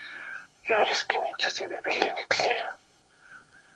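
A man whispering, a short breathy phrase of about two seconds that is unvoiced and soft.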